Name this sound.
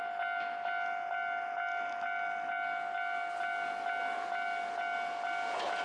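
level crossing bell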